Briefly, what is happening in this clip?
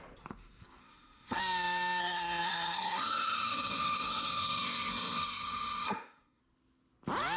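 Air drill drilling through aluminium parts in four runs.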